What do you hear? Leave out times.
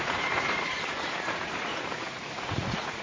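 Steady hiss of rain and running floodwater, with a few short high chirps over it.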